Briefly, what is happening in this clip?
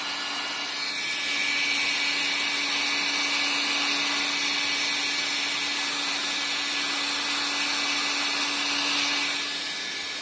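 Electric heat gun running steadily, its fan motor humming under a high rush of air, as it warms filler on a fibreglass boat hull that has stayed tacky in the cold.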